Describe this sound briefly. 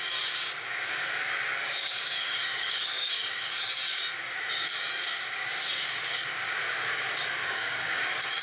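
Metalworking in a fabrication shop: two sharp knocks.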